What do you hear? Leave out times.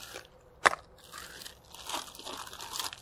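Plastic packaging rustling and crinkling as small telescope accessories are handled and unwrapped.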